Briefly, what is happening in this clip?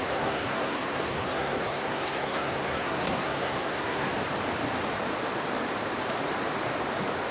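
Steady rushing of a river flowing over its bed, an even hiss that does not change.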